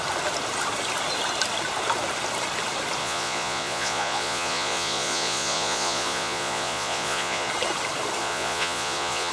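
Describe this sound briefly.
Steady sound of running water, like a flowing stream.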